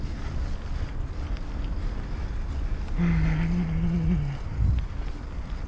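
Wind buffeting a helmet-mounted camera's microphone, with mountain bike tyres rolling over a dirt forest track. A short, steady low hum comes about halfway through, and there is a louder gust near the end.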